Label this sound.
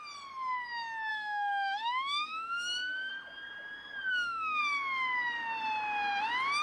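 police siren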